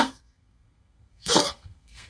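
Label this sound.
dog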